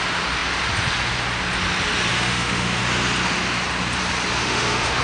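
Parked car idling: a steady low engine hum under an even hiss.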